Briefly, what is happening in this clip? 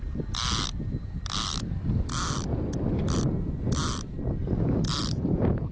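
Large spinning fishing reel working under a fighting fish, in many short, irregular bursts of ratcheting clicks and whirs, over a steady low rumble of wind on the microphone.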